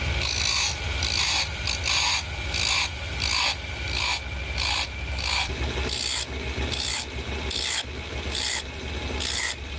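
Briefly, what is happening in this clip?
A chisel scraping and cutting a spinning beech rod on a Bosch Combi wood lathe, over the steady hum of its drill motor.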